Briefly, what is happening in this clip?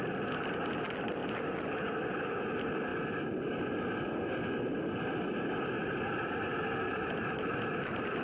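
Mountain bike riding downhill on a dirt forest trail: a steady rush of wind and tyre noise with frequent small knocks and rattles from bumps.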